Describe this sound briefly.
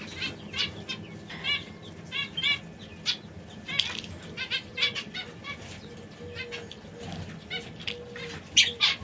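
Caged canaries moving about an aviary, with scattered wing flutters and short chirps.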